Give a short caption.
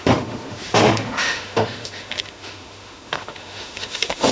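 Bowling alley noise.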